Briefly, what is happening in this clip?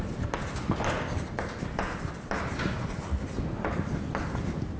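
Chalk writing on a chalkboard: a faint, irregular run of short taps and scratches as letters are written.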